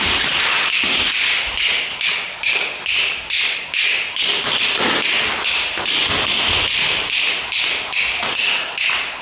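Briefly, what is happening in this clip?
Boxing gloves and footwork during sparring.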